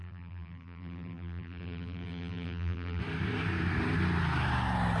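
Pickup truck with its muffler cut off, running on open exhaust as it drives up the road toward and past the listener: the exhaust note grows steadily louder and is loudest as the truck goes by near the end.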